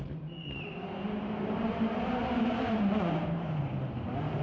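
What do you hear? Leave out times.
Rally car engines revving hard through the gears, their pitch climbing and dropping again and again, with tyre squeal.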